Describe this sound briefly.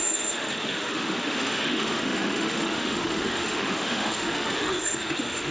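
Miniature railway train running along the track, a steady rumble of its wheels on the rails with a faint high whine that comes and goes.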